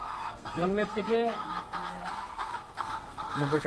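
A shed full of caged laying hens clucking steadily in the background, with a man's speech over it.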